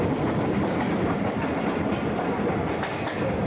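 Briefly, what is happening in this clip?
Passenger coaches of the Tezgam Express running at speed, heard from the side of the moving train: a loud, steady rumble of wheels on rail, with the clickety-clack of wheels passing over rail joints.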